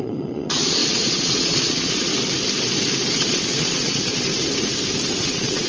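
Frying sizzle of hot oil in a pan. It starts suddenly about half a second in over a quieter low rushing, then holds as a steady loud hiss.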